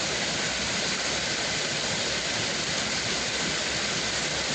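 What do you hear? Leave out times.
Small waterfall spilling over rocks into a forest stream: a steady, unbroken sound of splashing, running water.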